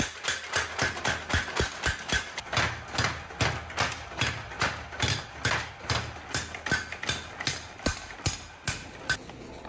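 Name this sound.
forging hammer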